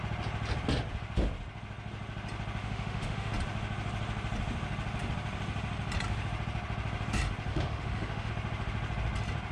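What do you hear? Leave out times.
Woodland Mills portable band sawmill's gas engine running at idle, with a few knocks and clunks.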